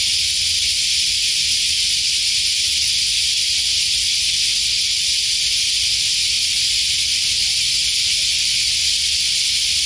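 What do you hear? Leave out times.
Large brown cicadas (aburazemi) calling in chorus: a loud, steady, sizzling buzz with no pulse.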